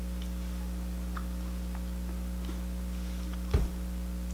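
Steady low electrical hum with a few faint ticks, and one short knock near the end.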